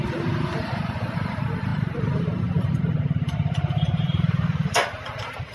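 Massey Ferguson 241 tractor's diesel engine running with a steady, fast low throb. About four and a half seconds in comes one sharp knock, after which the engine sounds weaker.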